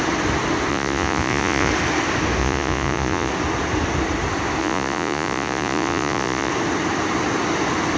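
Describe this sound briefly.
Sea surf on a sandy beach: small waves breaking and shallow water washing up the shore, a steady rushing wash with a low rumble underneath.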